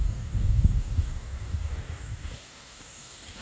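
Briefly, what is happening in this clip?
Outdoor trail sound of someone walking.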